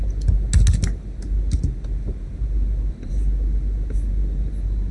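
Keystrokes on a computer keyboard: a few scattered clicks, with a quick run of keys about half a second in, then only faint occasional clicks.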